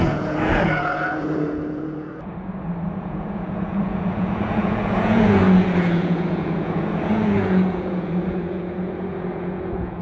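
BMW X6 M's twin-turbo V8 driven hard past on a racetrack, its note falling in pitch as it goes by. A second loud stretch of engine note follows around five and a half to seven and a half seconds in, dropping in pitch twice.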